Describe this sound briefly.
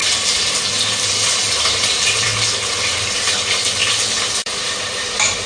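Onion, garlic, tomato and green chillies frying in mustard oil in a pressure cooker: a steady sizzle as they are stirred.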